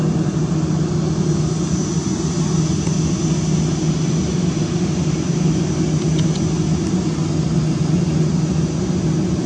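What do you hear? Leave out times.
Airbus A320's twin jet engines running steadily at low taxi power: an even low rumble with a thin high fan whine over it.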